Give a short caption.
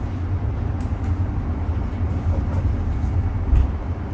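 Steady low rumble inside a bus's passenger cabin, with a few short knocks and thumps.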